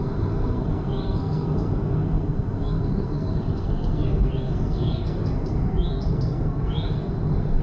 Taikos pr., Klaipėda, Lithuania - Soundscape on window